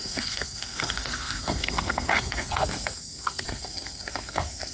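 Footsteps crunching and crackling irregularly over dry forest leaf litter, against a steady high drone of insects.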